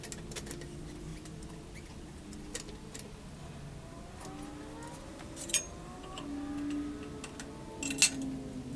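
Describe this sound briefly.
Scattered metallic clinks, rattles and knocks from the engine hoist's chains and the Subaru EJ22 engine as it is worked by hand into the bus's engine bay, with a low steady background hum.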